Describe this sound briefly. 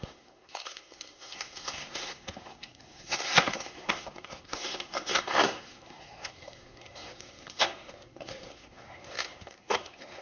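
Cardboard boxes of laundry powder being opened by hand: scissors cutting, flaps tearing and rustling, and a plastic bag inside crinkling, in an irregular run of short sharp noises.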